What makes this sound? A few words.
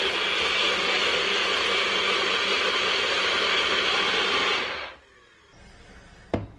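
blender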